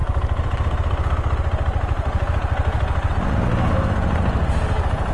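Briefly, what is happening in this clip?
KTM 390 Adventure's single-cylinder engine running at low revs as the bike rolls slowly, a steady, rapid low throb.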